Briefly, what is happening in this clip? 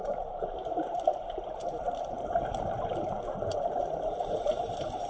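Muffled underwater noise of a scuba dive.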